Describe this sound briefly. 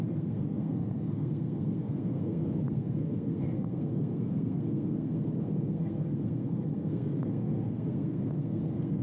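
Jet airliner cabin noise after take-off: a steady, even low drone of engines and rushing air heard inside the cabin, with a few faint clicks.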